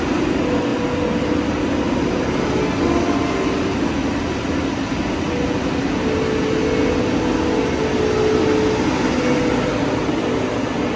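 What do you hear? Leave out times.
Diesel engines of a wheel loader and tractor running steadily while the loader works, with wavering engine tones.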